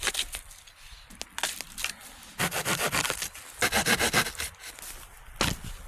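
Dry wooden branches being handled for firewood: several rough scraping and rubbing strokes of wood, each about half a second long.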